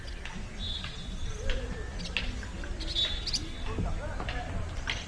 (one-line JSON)
{"title": "Universidade Federal do Recôncavo da Bahia - Avenida Alberto Passos, 294 - Centro, BA, 44380-000 - Quadra da UFRB. Area de Lazer Estudantil", "date": "2014-03-08 10:18:00", "description": "Captação feita com base da disciplina de Som da Docente Marina Mapurunga, professora da Universidade Federal do Recôncavo da Bahia, Campus Centro de Artes Humanidades e Letras. Curso Cinema & Audiovisual. CAPTAÇÃO FOI FEITA COM UM PCM DR 50. QUADRA DA UFRB, AINDA EM CONSTRUÇÃO, TINHA UNS NINJAS TREINANDO LÁ NO MOMENTO, EM CRUZ DAS ALMAS-BAHIA.", "latitude": "-12.66", "longitude": "-39.09", "timezone": "America/Bahia"}